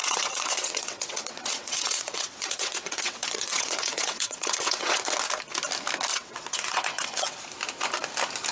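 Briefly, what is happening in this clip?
A small red-and-white striped treat bag crinkling and rustling as it is opened and handled by hand.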